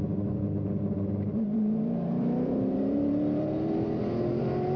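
Twin-turbo C6 Corvette V8 held at steady revs in third gear on rolling anti-lag while boost builds. About one and a half seconds in, the anti-lag is released and the engine pulls at full throttle, its pitch rising steadily. Heard from inside the cabin.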